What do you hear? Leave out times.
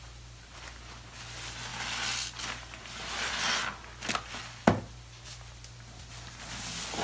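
A soapy foam sponge being squeezed and wrung in a basin of water during rinsing.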